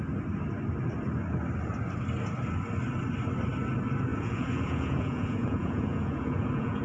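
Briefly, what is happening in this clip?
Steady engine hum and road rumble of a car moving through city traffic, heard from inside the car.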